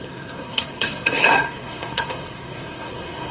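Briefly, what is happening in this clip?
Hot oil sizzling in a kadhai as crisp, double-fried cauliflower florets are lifted out with a wire skimmer.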